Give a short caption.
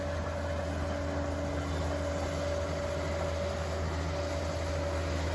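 Liebherr PR 746 crawler dozer's diesel engine running hard under load as it pushes dirt, with a steady high whine over the deep rumble and the steel tracks clanking.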